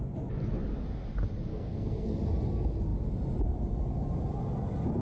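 Steady low rumble of wind buffeting and tyre roar on a moving camera's microphone as it rides behind a BMX bike across concrete, with one light knock about one and a half seconds in.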